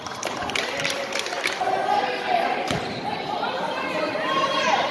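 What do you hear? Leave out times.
Basketball being dribbled on a hardwood gym floor during a game, with players' and spectators' voices echoing around a large gymnasium.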